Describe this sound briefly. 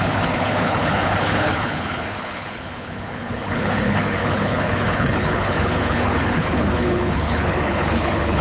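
Komatsu PC200-8 excavator's diesel engine running under load as the machine works its bucket and track.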